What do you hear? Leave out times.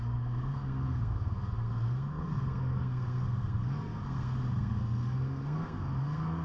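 Jet ski engine running hard, its pitch rising and falling again and again as the throttle is worked, under the rush of wind and water spray.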